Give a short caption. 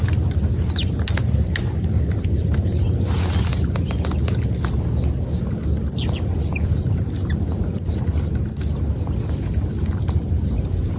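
Many short, high-pitched bird chirps scattered throughout, over a steady low rumble.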